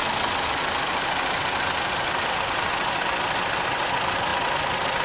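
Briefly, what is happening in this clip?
Opel Astra G petrol engine, converted to run on petrol and LPG, idling steadily, heard close up in the open engine bay.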